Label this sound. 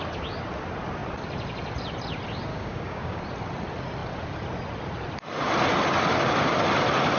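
stream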